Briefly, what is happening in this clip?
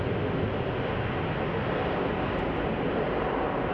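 Jet noise from an Airbus A380's four Rolls-Royce Trent 900 engines as the airliner rolls out and slows on the runway after landing.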